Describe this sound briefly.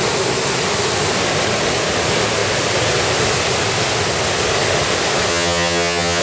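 A river in flood rushing and churning white around concrete bridge piers: a loud, steady rush of water with no let-up.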